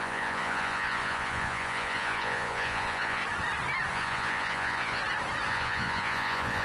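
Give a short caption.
A large skein of geese flying overhead, many birds honking at once in a dense, steady chorus.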